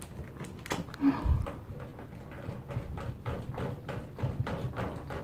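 Toy poodle drinking from a crate-mounted water bottle, its licks making faint, even clicks on the metal drinking spout, about three a second. A couple of soft low thumps come in the first second and a half.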